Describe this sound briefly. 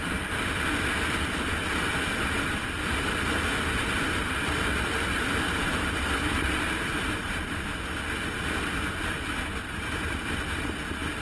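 Steady wind rush over the microphone of a camera on a bicycle descending a mountain road at speed, with rumbling buffeting and road noise.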